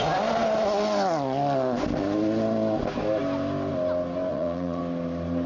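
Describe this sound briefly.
Rally cars at full throttle on a gravel special stage, three passes cut one after another.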